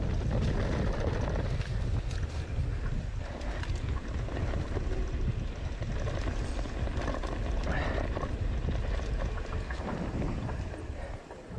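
Wind buffeting the camera microphone on a fast downhill mountain bike descent, with the tyres rolling over dirt and the bike rattling over bumps. It dies down near the end as the bike slows.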